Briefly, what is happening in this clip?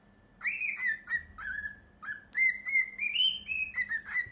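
Cockatiel singing.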